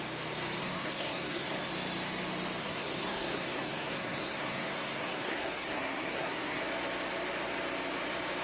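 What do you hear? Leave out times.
Wood-Mizer LT portable band sawmill running steadily, its engine-driven band blade sawing through a red oak log.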